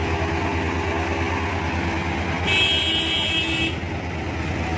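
Street traffic with vehicle engines running in a steady low drone; a vehicle horn blasts once for about a second, midway.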